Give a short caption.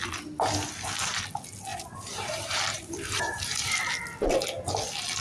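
A hand mixing and squeezing shredded cabbage with gram flour in a stainless steel bowl.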